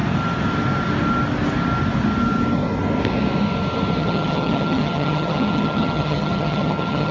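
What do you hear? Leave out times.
Textile tearing line and its air-filtration fans running.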